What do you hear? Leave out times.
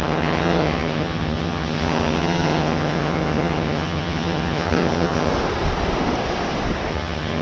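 Small waves washing onto a sandy beach, mixed with steady wind noise on the microphone.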